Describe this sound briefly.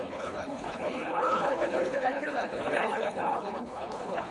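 Crowd chatter: many men's voices talking over one another at once.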